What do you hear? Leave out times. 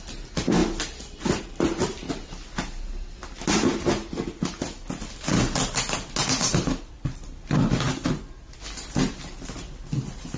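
Packing tape on a cardboard box being cut open with a pen tip: irregular scratching, tapping and crackling of tape and cardboard, with a few louder scrapes and knocks.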